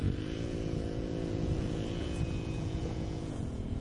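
A motor engine drones steadily, its pitch rising slightly just after the start and falling away near the end, over a low wind rumble on the microphone.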